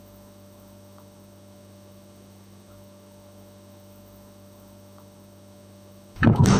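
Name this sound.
thud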